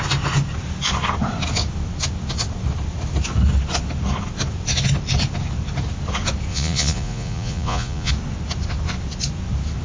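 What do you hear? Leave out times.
Irregular small clicks and scrapes of a screwdriver turning the four small screws into the top cap of a Mikuni BS34 carburettor, with the metal carb body being shifted and turned by hand.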